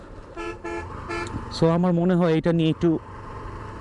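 Motorcycle horn giving three short toots in quick succession, each at one steady pitch, over the low, steady running of the motorcycle's engine.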